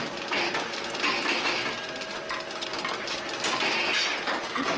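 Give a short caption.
Busy room ambience: a steady wash of indistinct voices and clatter.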